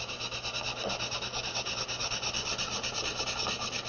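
Chalk pastel stick rubbed back and forth on drawing paper in quick, even strokes, a dry scratchy sound, with a single light tap about a second in.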